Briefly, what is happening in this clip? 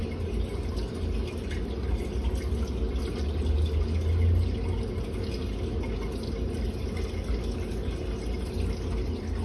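Steady trickling water from a running aquarium filter, with a low hum underneath.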